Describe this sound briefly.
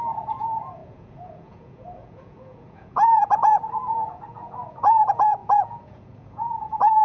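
Zebra doves (perkutut) cooing.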